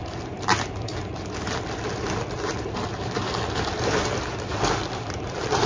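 Plastic packaging crinkling and rustling as a poly mailer bag and a clear plastic bag are handled and opened by hand, with a sharper crackle just under half a second in.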